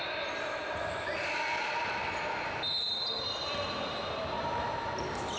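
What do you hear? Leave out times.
Echoing gymnasium sound during a basketball game: a basketball bouncing on the hardwood court and a hum of voices.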